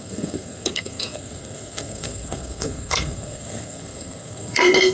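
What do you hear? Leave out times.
Hammer striking the front brake caliper hardware.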